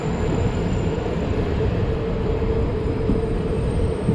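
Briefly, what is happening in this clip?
Le Petit Train Jaune's metre-gauge electric train pulling slowly into a station, its wheels rumbling steadily on the rails.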